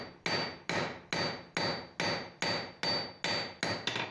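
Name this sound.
hammer on anvil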